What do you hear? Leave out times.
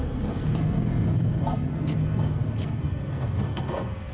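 Rear-loader garbage truck idling while yard waste, bags and cans are thrown and banged into its hopper, with scattered knocks and thuds.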